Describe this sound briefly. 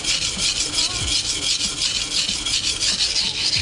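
Japanese petty knife blade being ground on a whetstone in quick, even back-and-forth strokes under firm finger pressure: a steady rasping scrape that removes a lot of steel to grind a chip out of the edge.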